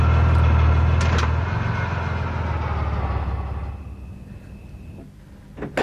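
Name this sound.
car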